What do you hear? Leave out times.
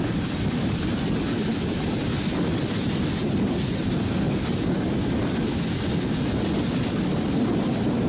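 Austerity 0-6-0 saddle-tank steam locomotive hauling a train at speed, heard from just behind the engine: a steady rumble of the running train with wind buffeting the microphone.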